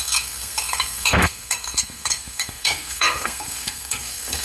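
A utensil knocking and scraping against a frying pan as julienned onion is stirred into hot olive oil with garlic, with a light sizzle under it. There are several sharp knocks, the loudest about one and a half seconds in.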